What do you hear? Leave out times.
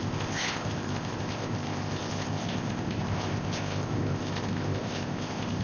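Water in a metal saucepan on a gas burner heating to the boil.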